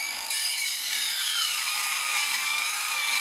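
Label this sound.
circular saw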